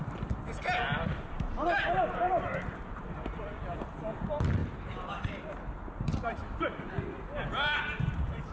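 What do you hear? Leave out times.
Footballers shouting to each other across a small-sided pitch, with sharp thuds of the ball being struck.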